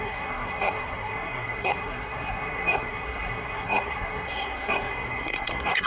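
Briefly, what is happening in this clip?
In-car speed-camera warning device beeping in a rapid, regular series, warning that the car is over the 80 km/h limit in a speed-measuring section.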